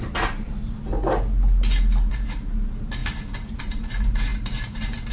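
Small metal screw cap being handled and screwed onto the spout of a jerrycan-shaped hip flask: a run of quick, light metallic clicks and scrapes, denser in the second half.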